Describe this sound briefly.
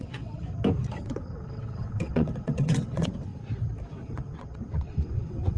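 Handling noises as camping lights are set up on a table.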